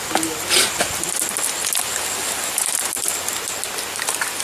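A wet cast net being handled and picked through by hand on muddy ground: irregular small clicks and rustles from the mesh and mud.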